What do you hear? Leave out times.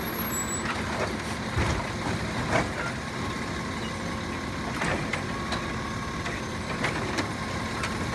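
Freightliner M2 garbage truck with a Labrie Automizer side-loader body, running steadily while it stands.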